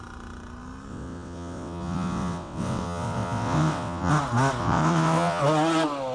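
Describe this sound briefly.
Suzuki RM 125 single-cylinder two-stroke dirt bike being ridden, its engine note climbing and dropping as it revs through the gears.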